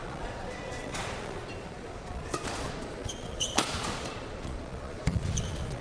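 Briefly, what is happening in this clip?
Badminton rally: irregular sharp racket strikes on the shuttlecock and footfalls and shoe squeaks on the court floor, echoing in a large hall.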